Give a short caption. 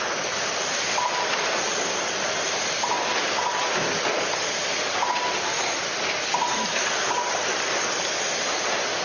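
Quarter-scale RC race cars' engines buzzing steadily as the cars lap the track, heard as a continuous hissy drone.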